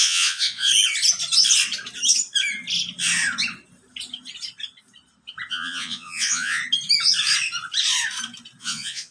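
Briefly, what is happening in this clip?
A mixed aviary flock of parakeets, lovebirds and finches squawking and chirping, many birds at once, in shrill bursts broken by a few short lulls.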